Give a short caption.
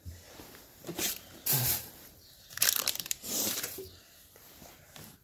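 Scattered bursts of rustling and crinkling.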